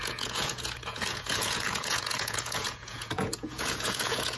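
Black Kydex inside-the-waistband holster being handled and turned over, its hard plastic making light clicks and taps, two sharper ones about half a second in and about three and a half seconds in, over a soft crinkling rustle.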